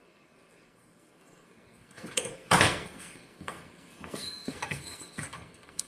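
Louvered bifold closet door being pulled open: a loud clatter about two and a half seconds in, then a string of lighter knocks and rattles.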